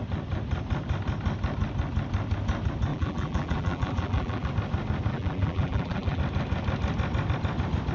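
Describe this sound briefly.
Long-tail boat engine running steadily, a rapid even pulse driving a narrow wooden boat.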